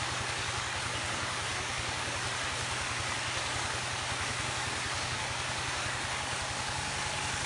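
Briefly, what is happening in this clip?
ATV engine running at low speed under the steady rush of a shallow stream it is fording.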